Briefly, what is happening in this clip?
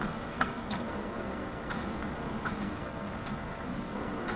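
Brass thurible swung on its chains to incense the Gospel book.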